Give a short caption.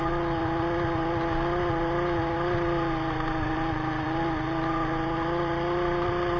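Sigma 250cc motorcycle engine running at a steady speed while riding over a gravel track.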